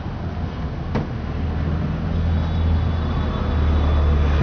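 Street traffic: a motor vehicle's low engine rumble grows louder over a few seconds, then drops away near the end.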